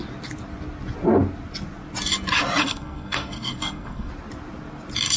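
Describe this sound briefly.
Chopsticks clicking and scraping against a nonstick frying pan in scattered bursts.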